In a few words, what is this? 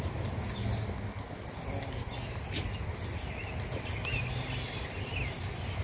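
ambient noise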